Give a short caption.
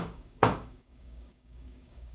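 Sharp knocks and thumps, five of them at uneven gaps.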